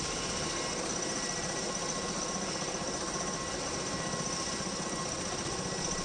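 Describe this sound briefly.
Turboshaft engines and rotors of an MV-22 Osprey tiltrotor running on a ship's flight deck: a steady rushing noise with a high whine.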